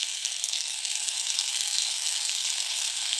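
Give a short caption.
Suji (semolina) batter pakoras deep-frying in hot oil in a kadhai.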